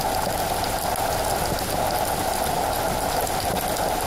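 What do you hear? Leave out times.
Underwater ambience heard through a camera housing: a steady low hiss with scattered faint clicks and crackles, and a few sharper ticks.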